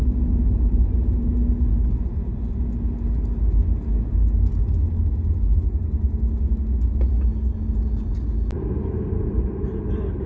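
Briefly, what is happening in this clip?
Cabin sound of a Boeing 737 MAX 8 rolling on the ground just after landing: a steady low rumble of its CFM LEAP-1B engines and wheels that slowly quietens as the jet slows to taxi speed.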